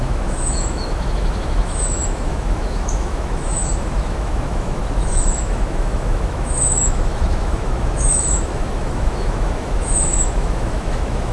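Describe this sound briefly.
Outdoor ambience.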